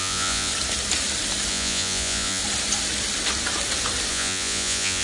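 Fine ice pellets (sleet) falling steadily: a faint, even hiss with scattered light ticks as the small grains land on the ground and the parked cars.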